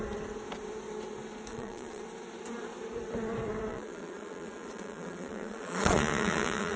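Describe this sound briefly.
Carniolan honeybees buzzing close around a phone set inside the hive.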